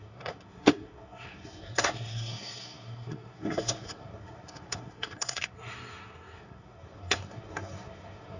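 Scattered sharp clicks and knocks with light rattling from hands working at the wiring harness connectors and hoses in a Chrysler 300's engine bay, the loudest click about half a second in.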